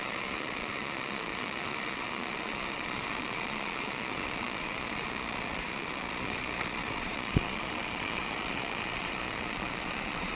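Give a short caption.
Whitewater rapids of a mountain river, a steady rushing of water.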